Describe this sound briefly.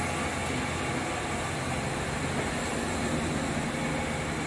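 Diesel engine of a heavily loaded Hino FM2P truck pulling slowly around a bend with a steady rumble.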